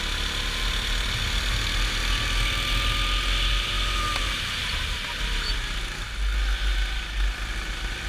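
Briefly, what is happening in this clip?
Go-kart engine heard from the kart's own seat, its pitch rising and falling again and again as it accelerates and lifts through the corners, over a steady low rumble.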